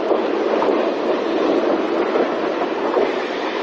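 Narrow-gauge steam tank locomotive moving slowly out of the shed: a steady rumble of steam and running gear with a few irregular knocks.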